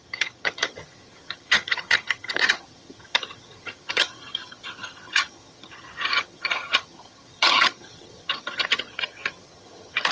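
Irregular clicks, taps and short scrapes of small plastic toy pieces being handled: a toy train engine pushed and set down on the plastic track of a fold-open playset.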